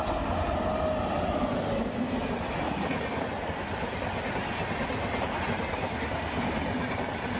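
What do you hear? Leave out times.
WAP-7 electric locomotive and Duronto Express coaches passing at speed: a steady rush of wheel and rail noise with clickety-clack over the rail joints.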